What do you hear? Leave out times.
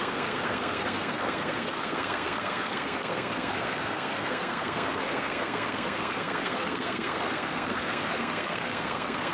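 Shallow rocky stream rushing and burbling steadily over a small cascade of boulders, with a few brief sharp sounds.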